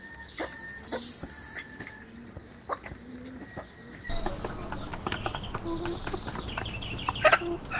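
Chicken clucking, starting about four seconds in after a quieter stretch with faint short calls, and getting busier towards the end.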